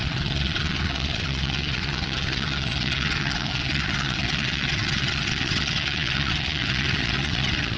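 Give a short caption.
Diesel-electric locomotive idling, a steady low engine rumble, with a couple of short, higher calls in the background.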